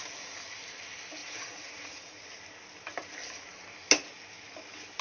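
Mutton pieces sizzling in oil in a metal pressure cooker while a wooden spatula stirs them, with scattered knocks of the spatula against the pot; the sharpest knock comes about three and a half seconds in.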